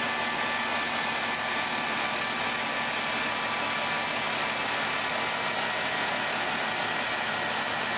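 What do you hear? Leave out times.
Homemade bandsaw mill running: its small gasoline engine drives the band steadily under load as the blade cuts the first bark slab off a hickory log.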